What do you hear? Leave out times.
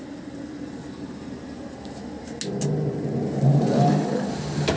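Shoe-finishing machine starting up.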